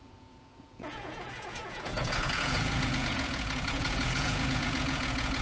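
An engine cranking and starting about half a second in, getting louder a second later and then running steadily.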